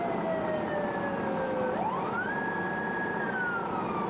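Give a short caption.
Emergency vehicle siren on a slow wail, heard from inside the responding vehicle's cab. Each cycle rises quickly, holds briefly at the top.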